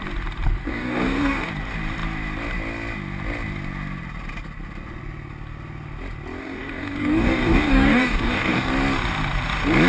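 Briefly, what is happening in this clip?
Honda CRF250R's single-cylinder four-stroke engine revving up and down as the bike is ridden.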